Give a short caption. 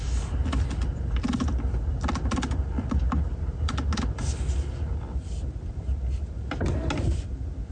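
Clicks of a car's switches and controls being worked.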